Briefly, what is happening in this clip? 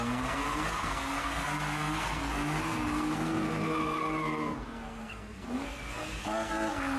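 Car engines revving hard with tyres squealing in burnouts.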